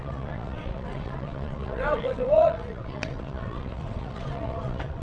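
Distant voices of baseball players and spectators calling out, with one loud, pitched shout about two seconds in, over a steady low rumble. A few short, sharp knocks come and go.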